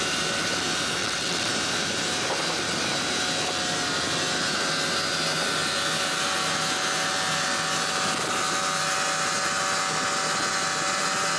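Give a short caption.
Vintage two-stroke snowmobile engines running steadily at speed.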